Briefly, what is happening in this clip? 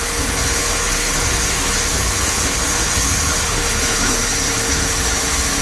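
Align T-REX 500 electric RC helicopter in flight, heard from its onboard camera inside the scale fuselage: a steady high whine from the electric motor and drive gears over a heavy low rotor and wind rumble.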